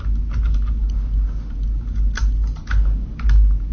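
Computer keyboard typing: irregular, scattered keystrokes as code is entered.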